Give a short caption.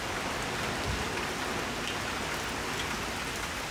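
Heavy rain falling steadily, a continuous hiss of a downpour on a wet lane and the surrounding plants.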